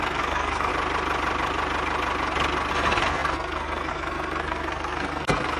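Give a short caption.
A motor running steadily with a low drone and a constant whine, like a small tractor engine at work.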